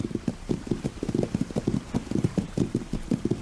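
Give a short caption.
Hoofbeats of wild horses running: a rapid, uneven run of unshod hoof strikes on the ground.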